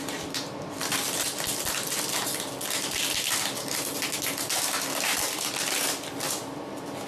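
Foil wrapper of a Pokémon booster pack crinkling and tearing as it is ripped open by hand: a dense crackle that dies down about six and a half seconds in.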